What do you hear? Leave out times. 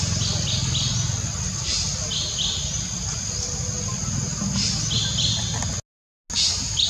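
Forest birds chirping.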